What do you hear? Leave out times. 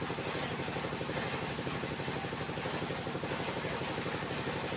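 Diesel-driven vertical band saw cutting boards.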